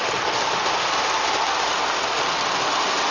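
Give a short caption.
Model electric train running on metal track: a steady rushing rumble of wheels on the rails.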